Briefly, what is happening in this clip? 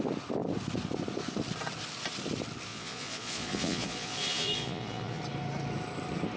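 Black plastic bag rustling and quick light taps as small fish are shaken out of it onto a steel plate, with the steady hum of a passing vehicle underneath.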